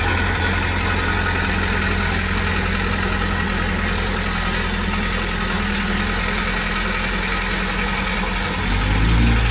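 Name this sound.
bulldozer engine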